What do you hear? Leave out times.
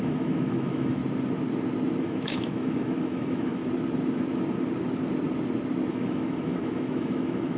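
A steady low mechanical hum with a faint steady tone in it. A few small clicks sound over it.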